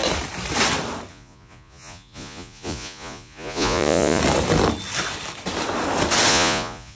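Kitchenware being handled: several swells of scraping and rubbing with a few light knocks between them.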